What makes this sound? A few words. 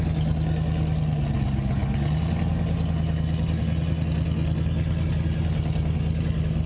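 race car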